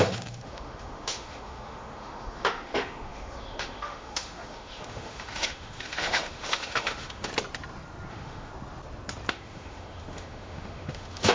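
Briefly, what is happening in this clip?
Sharp wooden knocks and clatter of firewood logs and split kindling being handled.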